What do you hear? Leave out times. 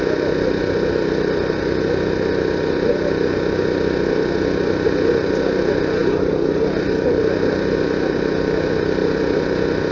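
A steady engine-like drone holding a constant level, with a fixed hum.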